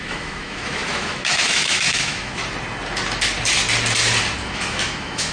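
Several cats crunching dry treats, a rapid crackle of small bites that comes in bursts, loudest about one and a half seconds in and again about three and a half seconds in.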